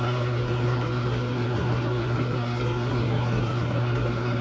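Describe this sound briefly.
Light airplane's piston engine and propeller running steadily in cruise, heard from inside the cabin as a loud, even drone with a strong low hum.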